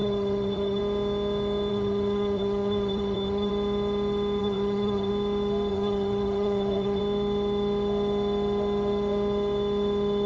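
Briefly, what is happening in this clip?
Steady mechanical drone with a high whine from a Magirus aerial ladder fire truck's engine and hydraulic drive as the ladder and rescue cage swing. A few brief, slight wavers in pitch come through.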